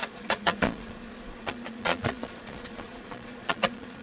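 Scattered sharp clicks and knocks from hand work pulling up old carpet, coming in small clusters of two or three.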